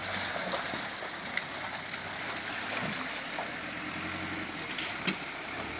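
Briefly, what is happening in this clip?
Mitsubishi L200 pickup's engine running at low revs as it crawls slowly through a rocky stream bed.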